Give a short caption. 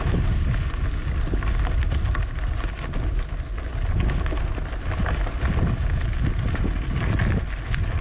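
Wind buffeting the microphone on a moving e-bike, a continuous gusting rumble, with a faint steady whine running under it.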